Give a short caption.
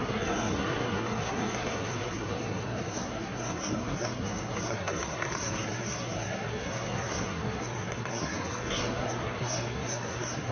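Outdoor ambience.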